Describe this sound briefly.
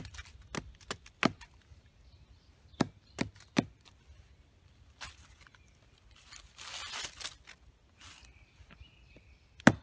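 Large homemade knife chopping into a thin birch pole: a long run of sharp, irregularly spaced knocks as the blade strikes the wood, some coming in quick clusters.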